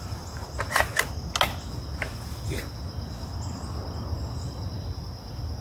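A few sharp metallic clicks from a B3-1 .177 spring-piston air rifle being cocked and loaded, the loudest about one and a half seconds in, followed by two fainter ones. A faint steady high insect trill runs underneath.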